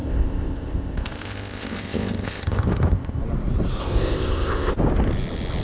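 Wind buffeting the microphone on an open beach, with surf behind it. Twice a high, fine buzz cuts in, once for about two seconds and once for under a second.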